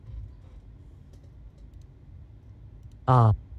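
A few faint computer mouse clicks, then a single short voice sound lasting about a third of a second near the end.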